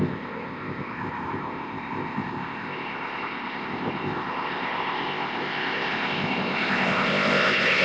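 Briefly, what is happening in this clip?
Air France Airbus A380's four Engine Alliance GP7200 turbofans on low final approach.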